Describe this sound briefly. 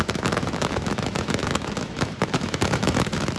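Kerala temple-festival vedikettu fireworks going off as a dense, unbroken barrage, hundreds of cracks and booms running together into one continuous rolling din.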